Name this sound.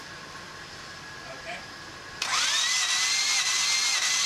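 starter motor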